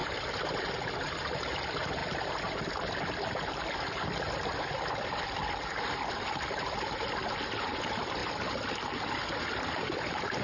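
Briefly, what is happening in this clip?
Water pouring in a steady stream into a metal basin already full of water.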